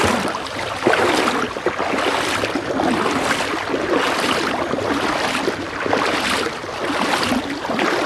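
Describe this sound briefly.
Creek water running over a stony bed.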